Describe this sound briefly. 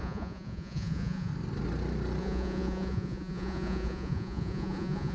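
Racing kart engine running steadily at low speed, heard from the driver's seat, with other karts' engines close by.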